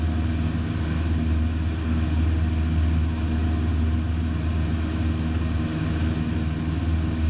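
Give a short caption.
Single-engine light aircraft's piston engine and propeller droning steadily in flight, heard from inside the cockpit.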